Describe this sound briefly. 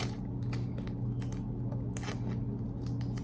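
Small pieces of clear adhesive tape worked between the fingers and rolled into loops to make them double-sided. This gives scattered small crackles and ticks at an uneven pace, a few sharper than the rest.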